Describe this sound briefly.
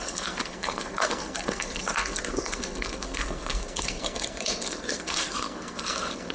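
Dog licking and eating raw egg yolk and ground raw salmon and beef liver off a wooden cutting board.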